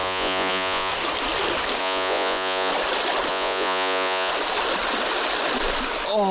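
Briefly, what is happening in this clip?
Shallow creek water rushing steadily over a rocky riffle.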